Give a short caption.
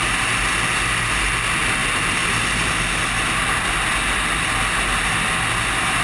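Suzuki Katana 750's inline-four engine running while riding, under steady wind rush over the helmet-mounted microphone.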